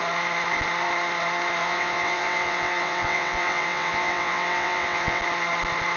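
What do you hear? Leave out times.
Electric countertop blender running steadily, blending a liquid mix of cream, condensed milk, cream cheese, gelatin and peanut butter.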